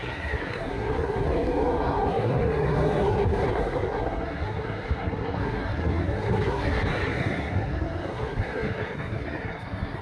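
Wind buffeting the microphone, a steady rumble that swells to its loudest a couple of seconds in and then eases.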